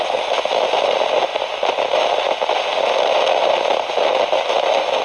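Steady crackling static, thin and narrow in tone, full of dense small pops.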